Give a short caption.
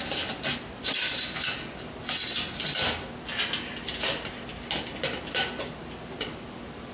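Mixed birdseed poured from a scoop through a plastic funnel into a clear tube bird feeder.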